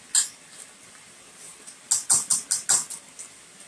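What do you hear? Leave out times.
Metal spoon and fork clicking and scraping against a bowl and plate while eating.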